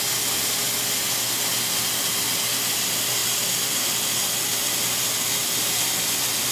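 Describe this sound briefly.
Thermwood C-40 3-axis CNC router running, its head traversing over the table.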